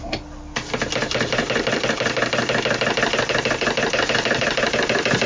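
Stuart S50 model steam engine running on compressed air, starting about half a second in with a faint, fast, even run of exhaust beats. Its cylinder has just been bolted tight to the bedplate, and it runs a little less freely for it.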